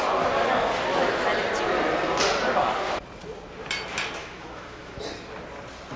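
Indistinct background chatter, loud and dense, that cuts off abruptly about three seconds in. It gives way to quieter room sound with a few light knocks.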